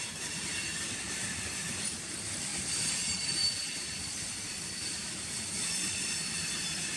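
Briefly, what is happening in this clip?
Freight train tank cars and autorack cars rolling past on the rails: a steady rumble and clatter of steel wheels.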